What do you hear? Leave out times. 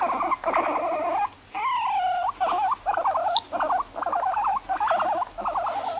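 Abyssinian guinea pig vocalizing while being stroked on the head.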